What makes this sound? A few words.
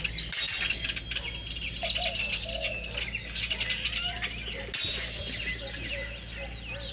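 sword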